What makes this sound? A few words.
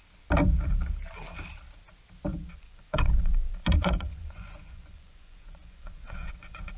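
canoe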